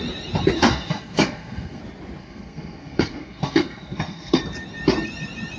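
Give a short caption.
A London Northwestern Railway Class 350 Desiro electric multiple unit rolling slowly over pointwork.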